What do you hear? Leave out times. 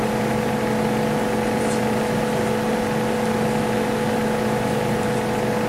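Steady electrical hum with hiss, and a few faint light ticks of metal knitting needles.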